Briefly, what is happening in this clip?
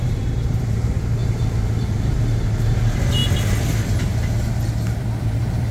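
Car cabin noise while driving in the rain: a steady low engine-and-road drone with the hiss of wet tyres and rain.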